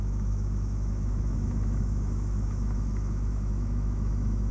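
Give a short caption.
Nissan Note e-Power's 1.2-litre three-cylinder petrol engine running at a steady speed as a generator while the car drives, with road and tyre noise underneath.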